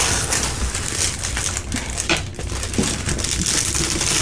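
Clear plastic cover film on a diamond painting canvas crinkling and rustling under hands that spread and press it flat. It is loudest at the start and again near the end, with a lull in the middle.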